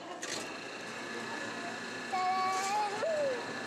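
Self-serve soft-serve ice cream machine dispensing: a clunk as the lever is pulled down about half a second in, then a steady whine from the machine as the soft serve is pushed out.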